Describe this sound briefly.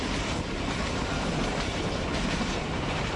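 Passenger train running along the track: the steady noise of its coach wheels rolling on the rails.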